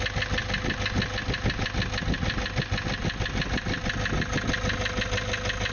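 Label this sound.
diesel engine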